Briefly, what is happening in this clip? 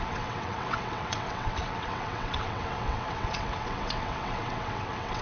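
Chewing, and the wet squish of fingers mixing soft broken-wheat khichdi on a steel plate, with scattered small clicks.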